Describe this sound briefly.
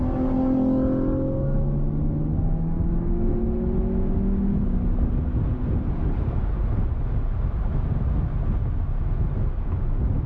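A 2006 Volkswagen GTI (MK5) turbocharged 2.0-litre four-cylinder with a Stage 2 tune, 3-inch catless downpipe and Magnaflow cat-back exhaust, heard from inside the cabin as it is driven hard on track. The engine note climbs and drops several times as it accelerates and shifts, over steady road and wind noise.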